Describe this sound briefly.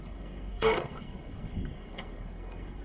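Shallow water splashing and trickling in short bursts, with a few sharp handling knocks, as a man stands in it working with a plastic bottle and fishing line.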